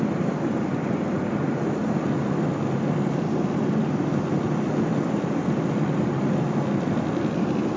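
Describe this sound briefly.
Steady low rumble of a car's engine and tyres heard from inside the cabin while driving on a highway.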